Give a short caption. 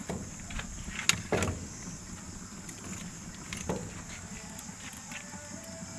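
Steady high-pitched insect chirring.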